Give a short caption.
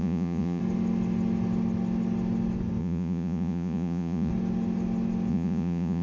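Gyroplane engine and pusher propeller running steadily in flight, heard from the cockpit as an unchanging drone.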